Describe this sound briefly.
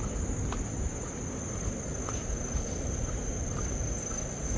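Insects droning in one steady high buzz that does not break, over a low rumble.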